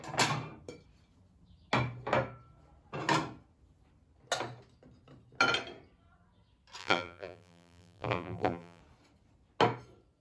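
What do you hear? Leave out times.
Ceramic dishes clinking as plates and bowls are set down one after another: about a dozen separate knocks, the last one leaving a short ringing tone.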